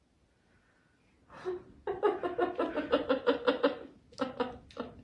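A person laughing in quick, rhythmic bursts, starting about one and a half seconds in after a near-silent start.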